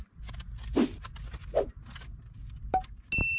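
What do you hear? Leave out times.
Handling noise of a few knocks and rustles.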